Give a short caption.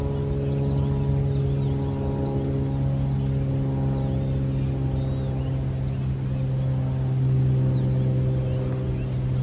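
Steady high trilling of crickets, without a break, over a low, steady drone with several overtones that slowly shifts in pitch.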